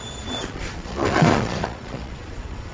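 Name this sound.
whine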